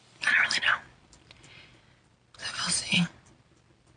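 A woman's voice: two short, quiet, half-whispered phrases, one about half a second in and another about three seconds in.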